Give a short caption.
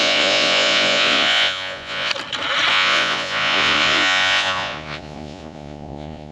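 Power ice auger drilling through the ice: a loud, steady motor whine that wavers up and down in pitch as the bit cuts.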